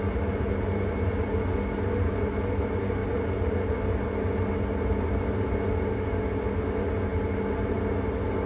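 Worcester Bosch Greenstar 4000 gas combi boiler running at near full burner output while heating hot water: a steady hum with several constant tones over a low rumble.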